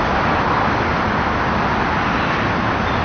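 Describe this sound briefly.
SNCF BB 26000-class electric locomotive hauling a container freight train, approaching with a steady rushing rumble of wheels on rail.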